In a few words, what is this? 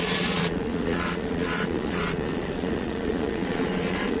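power tool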